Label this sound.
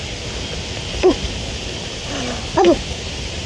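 child voice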